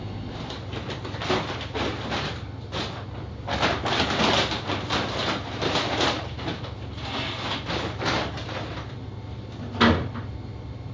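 Kitchen handling noises: a run of clinks, rattles and knocks as things are moved about at a counter, with one louder knock about nine and a half seconds in, over a low steady hum.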